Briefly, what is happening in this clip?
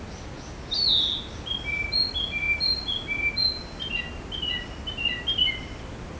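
Small songbirds calling in woodland.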